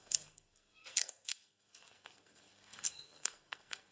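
Folded paper pieces being handled and pressed together: a few short crinkles and taps of stiff paper, with quiet gaps between them.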